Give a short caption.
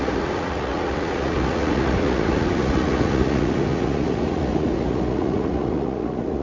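Ocean surf.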